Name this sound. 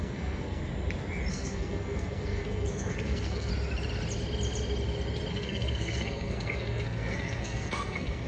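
birds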